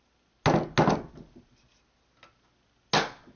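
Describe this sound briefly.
Hammer striking a punch held against an electric motor's end bell, punching alignment marks on both ends before disassembly.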